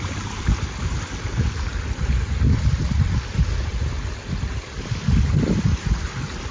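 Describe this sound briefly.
Koi pond water splashing and trickling from its spillway waterfalls and a bubbling outlet: a steady wash with uneven low rumbles.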